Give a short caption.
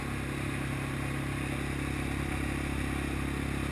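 ATV engine running at a steady, even pace while the quad rides along a dirt trail.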